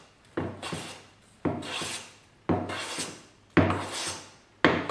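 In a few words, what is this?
hand plane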